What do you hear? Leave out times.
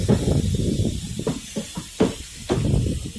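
Wind rushing in through an open window of a moving train and buffeting the microphone in irregular low gusts, over a steady hiss of the train running.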